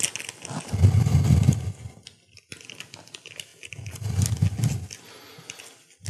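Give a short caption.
A small plastic packet of grease crinkling and rustling as it is handled and torn open by hand, in four separate bouts.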